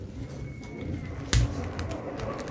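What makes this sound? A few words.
book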